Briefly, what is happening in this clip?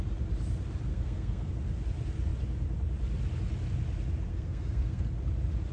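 Sea waves on the shore under a steady low rumble.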